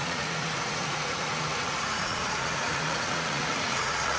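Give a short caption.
Allis-Chalmers 8030 tractor's 7.0-litre six-cylinder diesel engine running, its engine speed stepping up and down several times.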